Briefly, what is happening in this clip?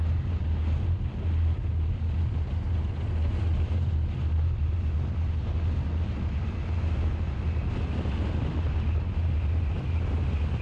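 Steady low rumble of wind buffeting the microphone, mixed with the road and engine noise of a car driving along a paved road.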